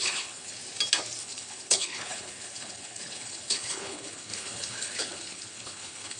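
Batter-coated chicken pieces deep-frying in hot oil in a kadhai, a steady sizzle, while a spatula turns them, knocking against the pan several times at uneven intervals.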